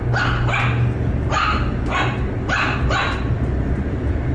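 Shih Tzu puppy giving about seven short, high-pitched yapping barks in quick succession, then falling quiet about three seconds in. It is alarm-barking at a plush toy it is afraid of.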